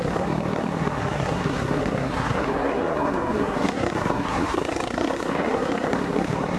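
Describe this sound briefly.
KTM 350 SX-F motocross bike's single-cylinder four-stroke engine, heard from on board while riding.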